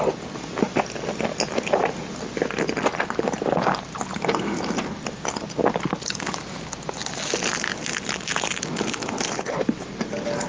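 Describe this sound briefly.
Close-miked eating sounds: chewing and biting into a nori-wrapped rice ball and mouthfuls of thick curry udon, with many irregular wet mouth clicks and smacks.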